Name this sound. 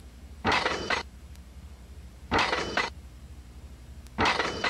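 clank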